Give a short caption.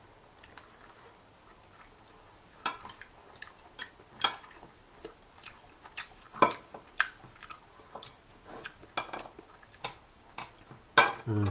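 Metal fork and spoon clinking and scraping against a ceramic plate while pulling apart a roast goose: scattered irregular clicks.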